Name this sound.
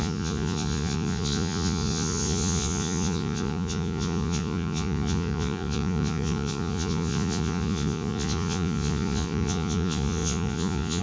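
loudspeaker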